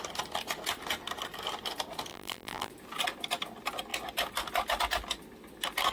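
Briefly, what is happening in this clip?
Computer keyboard keys tapped in fast, irregular runs of clicks.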